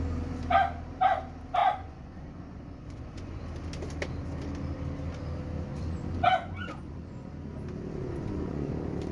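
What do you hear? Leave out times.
A dog barking.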